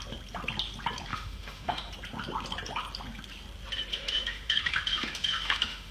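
Water splashing and sloshing in a dog's water bowl as a young dog noses and paws at a toy floating in it, in many irregular small splashes that come thicker in the second half.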